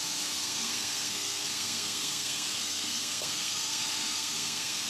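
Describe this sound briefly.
Lathe spinning a Jaguar XK140 crankshaft while 160-grit abrasive is held against a journal on a first polishing pass, a steady hiss over the lathe's running.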